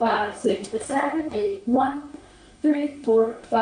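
A woman speaking in short, separate words, with a brief pause a little past two seconds in.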